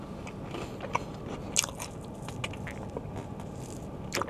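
Close-up chewing with small crunches and wet mouth clicks as a person eats.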